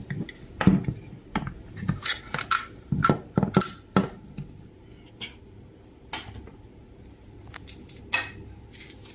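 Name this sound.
handling noise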